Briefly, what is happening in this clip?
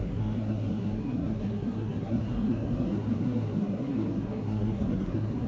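Steady low rumble of a paint booth's air handling.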